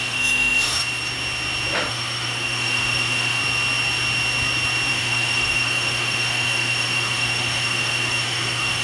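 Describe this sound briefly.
Table saw running with a steady high-pitched whine over a low hum.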